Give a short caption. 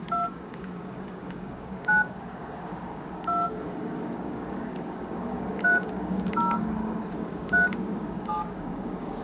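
Nokia mobile phone keypad sending touch-tones: about a dozen short two-note DTMF beeps at an uneven pace, one per key press, as a voucher number is keyed into an automated top-up phone line.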